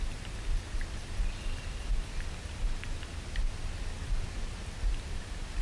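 Wind buffeting the microphone as a low, uneven rumble that swells and drops. A few faint high chirps and ticks come in the middle.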